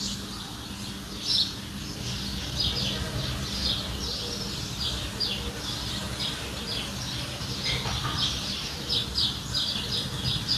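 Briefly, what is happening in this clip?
Many small birds chirping in quick, short notes throughout, over a low, steady background hum and rumble.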